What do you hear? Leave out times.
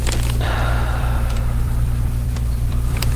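Gua sha scraper stroking along the oiled skin of a calf, giving scattered small scratchy clicks and crackles in short clusters. A steady low hum runs underneath.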